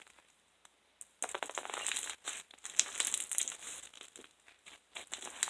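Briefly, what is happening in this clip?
Bead-filled slime being stretched and squeezed by hand while activator is worked into it, crackling and crinkling with many tiny pops.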